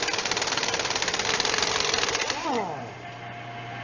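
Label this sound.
impact wrench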